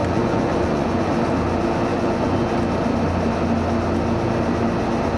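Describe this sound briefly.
Meitetsu 3500 series electric train standing at the platform, its onboard equipment giving a steady hum with several held low tones.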